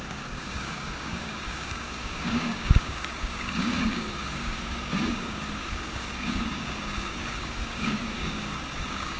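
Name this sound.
jet ski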